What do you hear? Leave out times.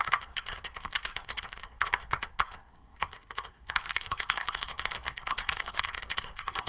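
Fast, continuous touch-typing on an NEC APC 102 keyboard with NEC Blue Oval mechanical switches: a rapid stream of clicky keystrokes, similar to Cherry MX Blue switches, broken by brief pauses several times.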